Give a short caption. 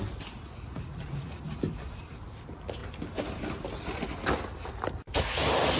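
Microfibre cloth rubbing and polishing a car's exhaust tip, faint with a few light clicks.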